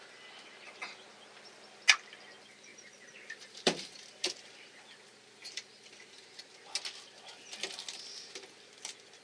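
Irregular sharp knocks, taps and clicks as a live fish and a knife are handled on a boat's fiberglass hatch lid while the fish is spiked to kill it. The loudest knock comes about two seconds in, with a few more single knocks spread through the rest.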